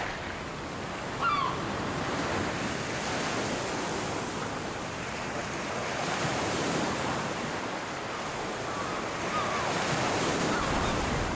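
Sea surf washing on a shore, a steady hiss that swells and ebbs slowly, with a brief high chirp about a second in and a few fainter ones near the end.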